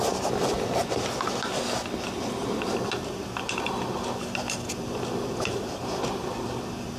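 Small scattered clicks and taps of metal and plastic as a spring trigger-pull gauge is hooked onto a Browning Buck Mark pistol's trigger and drawn back, measuring the trigger pull.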